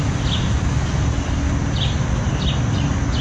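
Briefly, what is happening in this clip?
Outdoor garden ambience.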